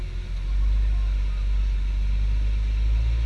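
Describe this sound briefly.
Jeep Cherokee XJ engine running at low revs as it crawls over a rock ledge.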